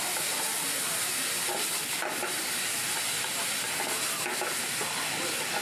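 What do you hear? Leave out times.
Meat sizzling in a hot frying pan over a gas burner as it is stirred, a steady hiss with a few sharp clicks of wooden chopsticks knocking against the pan.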